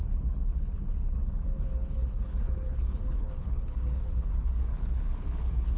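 Car driving along the road: a steady low rumble of engine and road noise.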